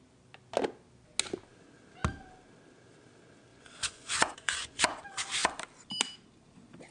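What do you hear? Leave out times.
Kitchenware being handled on a hard surface: three separate sharp knocks and clinks, one with a short ring.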